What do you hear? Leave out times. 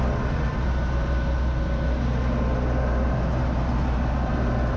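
Cab drone of a UTB U650 tractor's four-cylinder diesel engine running steadily under load, mixed with the steady hum of the PTO-driven Zmaj Zemun 223 corn picker it is pulling through the maize.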